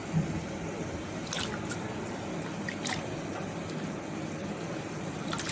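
Liquid sloshing in a cooking pot of water mixed with ground spices and pastes, with a few light utensil clicks against the pot.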